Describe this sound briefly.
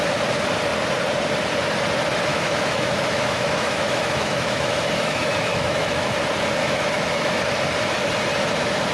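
Radio-controlled Volvo 6x6 articulated dump truck running as its bed tips up: a steady whine at one even pitch over a constant hiss.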